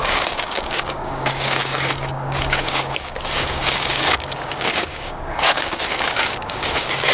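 Aluminium foil packet being unwrapped by hand, crinkling and crackling in irregular bursts with short pauses.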